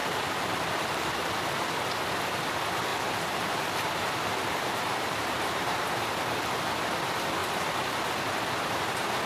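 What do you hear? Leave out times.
Steady rainfall: an even hiss of falling water with no single drops or other events standing out.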